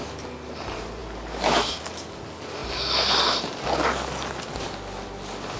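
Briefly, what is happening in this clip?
Cotton saree fabric rustling and swishing as it is handled, in a few short brushes.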